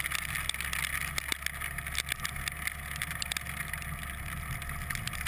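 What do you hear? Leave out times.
Vehicle driving on a wet road: a steady low engine drone with a continuous hiss of tyres and wind.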